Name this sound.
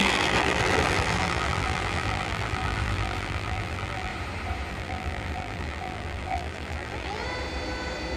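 railroad crossing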